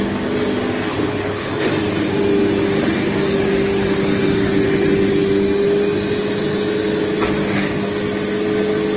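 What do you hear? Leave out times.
Fakir Deluxe Öko Line 9800S carpet-washing machine running steadily, its green upholstery nozzle drawn over the sofa fabric to extract the wash water. The motor tone wavers slightly as the nozzle moves.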